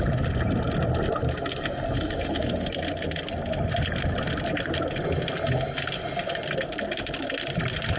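Muffled underwater noise picked up by a submerged camera: a steady low rumble with many faint scattered clicks and crackles.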